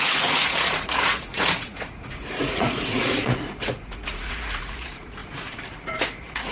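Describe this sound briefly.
Plastic snack bags and wrappers crinkling and rustling as they are handled and opened, with snacks rattling into a ceramic bowl and onto a plate.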